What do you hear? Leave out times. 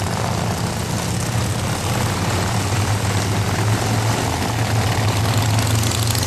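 Engines of many motorcycles, several of them large cruisers, rumbling past in a long column, blending into one continuous low drone that swells and eases slightly as bikes come and go.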